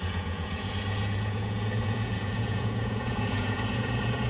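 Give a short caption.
Diesel locomotive passing.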